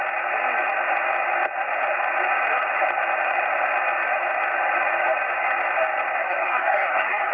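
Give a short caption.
Steady shortwave static hiss from a receiver in upper-sideband mode, cut off above about 3 kHz, with faint wavering traces in the noise.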